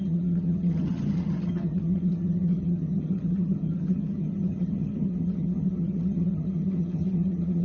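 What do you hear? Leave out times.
Industrial straight-stitch sewing machine running steadily while stitching a shortened garment strap.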